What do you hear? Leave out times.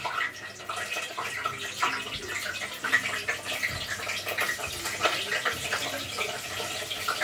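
Cauliflower florets shaken in a plastic bag to coat them with salt.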